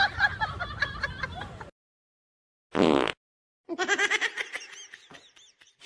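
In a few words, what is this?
laughter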